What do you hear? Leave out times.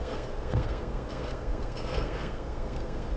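Silicone spatula stirring a mix of Dead Sea, Epsom and dendritic salt in a glass bowl: gritty scraping of salt crystals against the glass in irregular strokes.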